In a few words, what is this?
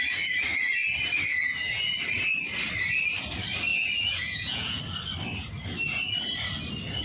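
freight train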